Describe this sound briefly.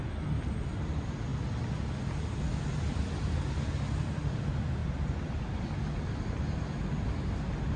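Steady city street ambience: a constant low traffic rumble with an even hiss over it and no single event standing out.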